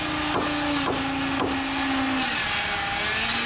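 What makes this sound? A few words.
circular saw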